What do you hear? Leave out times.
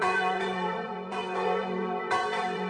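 Several large church bells swinging and ringing together in a full peal, heard close up from inside the belfry.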